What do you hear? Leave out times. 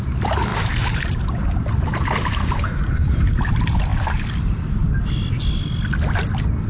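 A hooked fish thrashing and splashing at the water's surface in several bursts.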